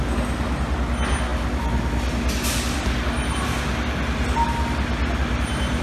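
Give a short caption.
Steady whooshing hum of electric fans running, with a few faint short beeps.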